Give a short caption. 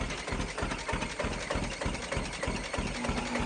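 John Deere B's two-cylinder engine running at a slow idle with an even, pulsing beat.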